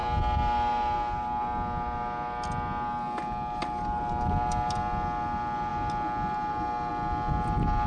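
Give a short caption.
A steady hum made of several held tones, machine-like and unchanging.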